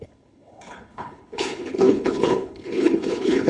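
Metal spoon scraping and stirring ground spices and salt in a little oil in a metal pot. Quick repeated scrapes start about half a second in, as the masala is being fried.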